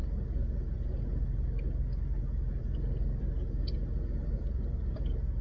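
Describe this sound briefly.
Steady low rumble heard inside a car's cabin, with a few faint mouth clicks as someone chews.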